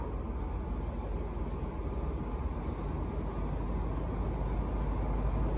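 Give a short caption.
Freight train rolling past on the track.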